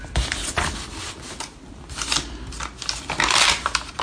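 Tea-dyed paper pages and tags of a handmade junk journal being handled: paper sliding and rustling, with a louder rustle about three and a half seconds in as a page is turned.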